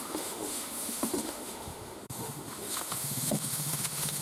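Curry sizzling and bubbling in a large pan, stirred with a long iron ladle, with a wet, sloppy stir. Shortly before the end a heap of raw chicken hearts is tipped in, landing with a sharp wet slap.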